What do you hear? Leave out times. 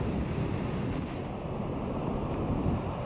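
Whitewater rapids rushing and churning close around a kayak, loud and continuous.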